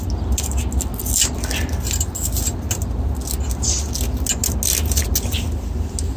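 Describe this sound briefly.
Hands handling an e-bike wiring harness and its braided nylon sleeving: rustling, scratching and scattered small clicks.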